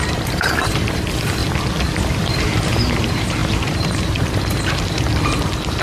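A pot of fish stew bubbling as it simmers, with many small pops and one sharper click about half a second in.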